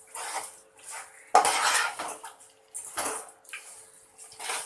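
Metal ladle stirring chicken masala in a large aluminium pot, scraping and clanking against the pot's sides and bottom in a series of irregular strokes, the loudest about one and a half seconds in.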